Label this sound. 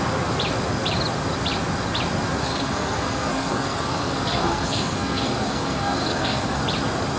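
bird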